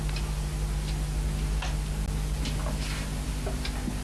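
Steady low electrical hum and hiss from an old television recording, with faint irregular clicks scattered through it.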